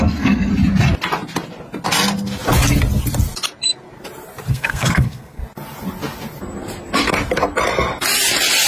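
Handling noise of kitchen-appliance parts, plastic, metal and glass, being picked up, set down and fitted together: a run of clicks, knocks and scrapes. The sound changes abruptly every few seconds.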